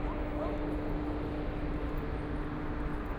Dongchang Road station, Shanghai - Walking in the subway station
Walking in the subway station, Subway station broadcast messages, Walking in underground passage, Binaural recording, Zoom H6+ Soundman OKM II
21 November 2013, 10:26